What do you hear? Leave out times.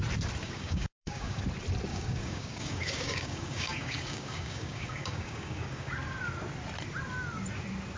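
Utensil stirring a pot of goat meat and elephant yam stem curry, with liquid sloshing and scattered sharp clicks of metal on the pot.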